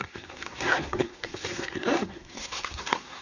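Zipper on the fabric carry bag of a Slime tire inflator being pulled open in several short pulls.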